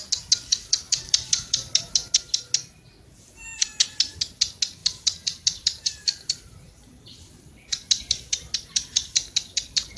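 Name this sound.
animal call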